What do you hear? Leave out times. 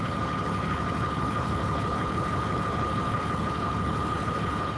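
Wood chipper's V12 engine running steadily with a strong high whine over its engine noise.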